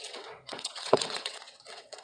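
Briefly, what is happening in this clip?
Handling noise: irregular bursts of rustling and scraping.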